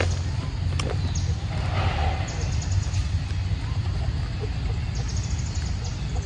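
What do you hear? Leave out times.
A macaque biting and chewing a green mango.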